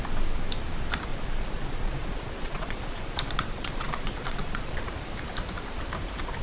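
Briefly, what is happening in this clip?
Typing on a computer keyboard: irregular runs of light key clicks over a steady background hiss.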